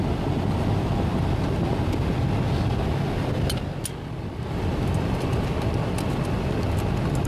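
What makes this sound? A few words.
traffic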